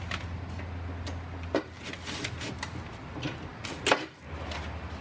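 Metal clinks and knocks as a brake caliper and hand tools are handled, with two sharper knocks about two and four seconds in. A steady low hum runs underneath.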